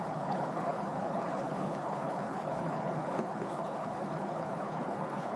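Steady cabin noise of a Boeing 777 airliner in cruise flight: engine and airflow noise coming through the fuselage at a window seat, an even hiss-like rumble with no change.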